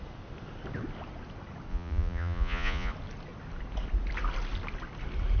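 Wild boar wading and feeding in shallow swamp water, splashing and sloshing in irregular bouts about two and a half seconds in and again near the end, with a few faint bird whistles.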